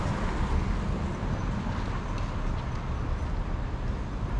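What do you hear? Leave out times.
Road traffic noise on a city street.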